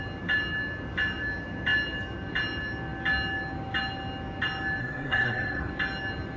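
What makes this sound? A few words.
locomotive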